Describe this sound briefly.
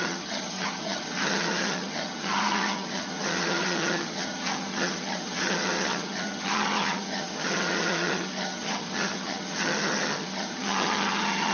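Filotec auto-load CNC scoring machine running as it handles printed circuit board panels: a steady hum under continuous mechanical noise.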